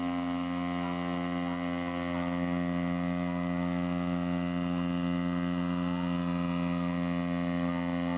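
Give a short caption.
The 60 cc petrol engine of a hybrid multirotor runs at a steady, unchanging pitch, together with the drone of its propellers, while the craft hovers.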